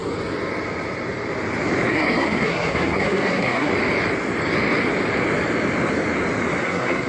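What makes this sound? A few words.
blowtorch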